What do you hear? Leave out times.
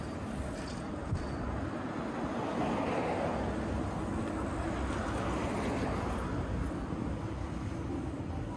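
Street traffic: cars passing one after another, each swelling up and fading away, with a low engine rumble under some of them.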